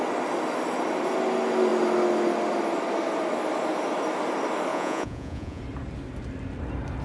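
Steady rushing of a fast, high river, with a faint hum through it. About five seconds in it cuts off abruptly to a quieter low rumble.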